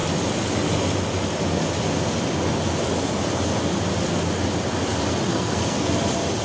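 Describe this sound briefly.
Steady, even roar of a floating crane loading bulk coal into a ship's hold: the crane's machinery running and the coal stream pouring without a break.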